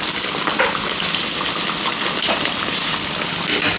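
Cornmeal empanadas deep-frying in oil in a skillet: a steady sizzle with small pops. Near the end comes a quick run of sharp clicks and knocks.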